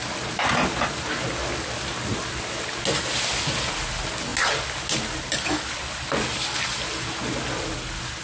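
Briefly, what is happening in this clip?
Metal spoon stirring chicken innards and small unlaid eggs simmering in a wide metal wok.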